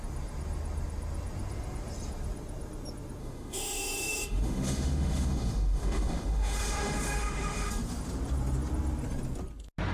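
A vehicle horn sounds twice over steady road and engine rumble from a moving vehicle: a short blast about three and a half seconds in and a longer one about six and a half seconds in.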